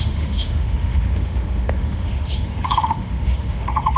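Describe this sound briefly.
Birds calling in farmland.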